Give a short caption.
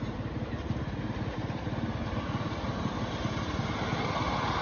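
5-inch gauge live-steam model of the LNER A4 'Sir Nigel Gresley' running along the track.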